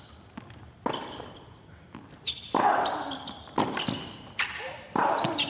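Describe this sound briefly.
Tennis rally on a hard court.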